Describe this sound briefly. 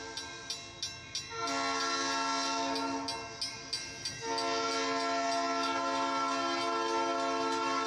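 Diesel locomotive's air horn blowing long blasts for the grade crossing, a chord of several notes.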